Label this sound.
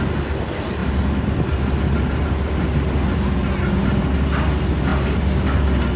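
crane engine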